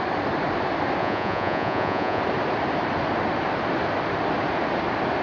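Steady rushing of a big class IV whitewater rapid, churning over boulders.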